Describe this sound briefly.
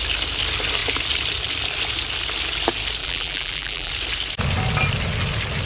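Whole scored fish frying in hot oil in a metal pan, with a steady dense sizzle.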